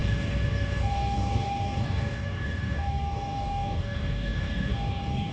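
Railway level-crossing warning alarm sounding a steady two-tone hi-lo signal, each tone about a second long, over the low rumble of road traffic waiting at the crossing: the barrier is down for an approaching train.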